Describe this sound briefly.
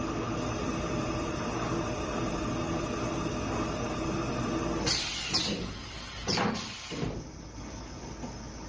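Automatic four-station turntable tapping machine running.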